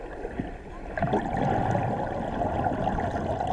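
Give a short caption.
Water heard through a submerged action camera: a dull, churning underwater noise.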